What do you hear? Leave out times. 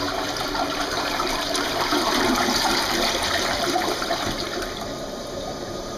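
A cat gives one short meow.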